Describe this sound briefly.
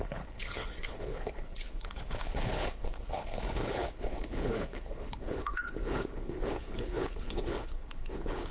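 Close-miked biting and chewing of a soft, green powder-coated dessert: continuous wet chewing with many small clicks and smacks.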